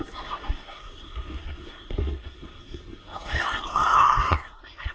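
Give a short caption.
Several children talking and shouting over one another in a car cabin, with a low rumble underneath. Sharp knocks and thumps cut in now and then.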